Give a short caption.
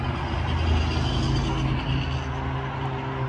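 Loud city road traffic: cars driving past on a multi-lane avenue, a steady engine hum with tyre noise.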